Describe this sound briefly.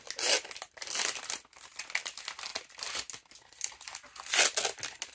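Trading-card booster pack wrappers being torn open and crinkled, in a run of irregular rustles and tears with several louder rips.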